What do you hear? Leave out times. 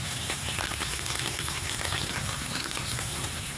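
Light rain pattering, with individual drops ticking irregularly and close over a soft, steady hiss.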